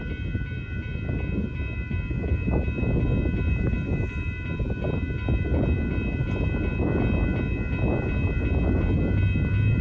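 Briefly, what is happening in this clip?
Union Pacific rock train's rear locomotive and last cars rumbling past and fading off, while the grade-crossing warning bell rings steadily throughout.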